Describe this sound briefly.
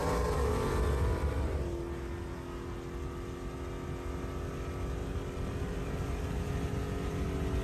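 Cammed LS V8 pickup engines under hard acceleration as the trucks race side by side, heard from inside the cab. The sound jumps abruptly several times.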